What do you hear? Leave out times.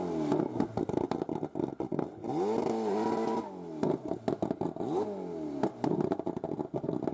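Rally cars driven flat out on tarmac stages, one clip after another, their engines revving hard and dropping back through quick gear changes.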